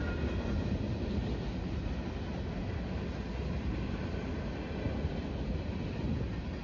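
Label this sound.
freight train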